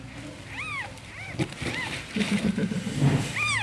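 Newborn Siamese kitten mewing: about four short, high-pitched mews that rise and fall, the clearest about a second in and near the end.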